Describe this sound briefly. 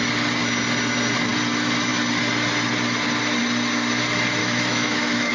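Britânia countertop blender running steadily while puréeing cooked beans.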